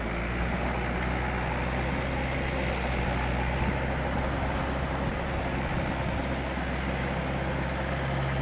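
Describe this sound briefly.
An engine running steadily at an even speed: a low, constant-pitched drone.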